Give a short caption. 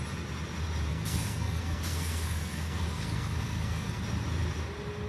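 Scania L113CRL city bus's rear-mounted diesel engine running, heard from inside the passenger cabin as the bus drives.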